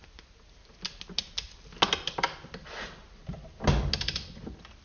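Ratchet wrench clicking in short runs as the cap bolts of a piston's connecting rod are backed out, with a heavier metal knock about four seconds in.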